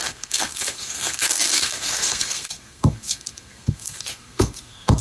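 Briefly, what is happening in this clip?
A thin paper napkin being torn by hand around a printed motif, with crinkling and rustling.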